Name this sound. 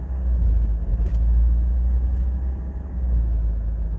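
car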